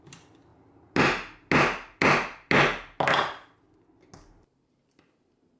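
Mallet striking a hole punch held upright on a leather strap over a wooden board: five sharp blows about half a second apart.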